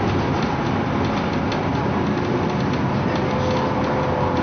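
Iveco Crealis city bus running: a steady low drone with light ticks and rattles, and a steady whine that comes in about three seconds in.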